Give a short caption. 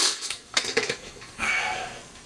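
A metal candy tin with popcorn inside being handled: two short bursts of rustling and scraping, with a quick run of light clicks between them.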